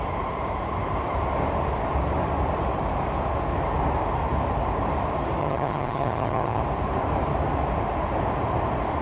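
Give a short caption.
SMRT C151A metro train running along the track, heard inside the passenger car: a steady rumble and rush of wheels on rail, with a faint thin whine above it and a few light clicks.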